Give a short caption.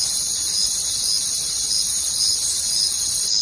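High-pitched insect chorus chirring.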